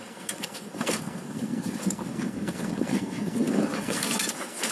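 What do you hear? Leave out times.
Rustling and crinkling of a folding frame kayak's fabric hull skin and nylon carry bag as they are pulled out and handled, with scattered clicks and clinks of aluminium frame tubes, over a low steady rumble.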